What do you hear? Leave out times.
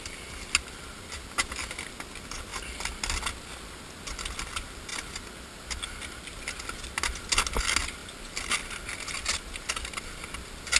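Ice climber's crampons and gear knocking, scraping and clinking against waterfall ice in irregular strikes, over a steady low rumble.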